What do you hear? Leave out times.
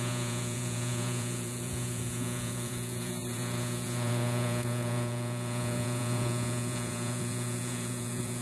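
TIG welding arc buzzing steadily as filler rod is fed into the weld on a steel transmission drum.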